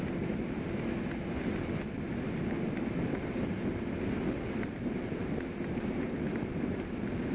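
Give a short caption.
Wind rushing over the microphone of a Kawasaki Ninja 250R at highway speed, with the bike's parallel-twin engine holding a steady tone underneath.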